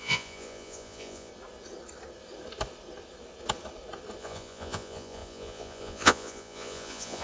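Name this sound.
craft knife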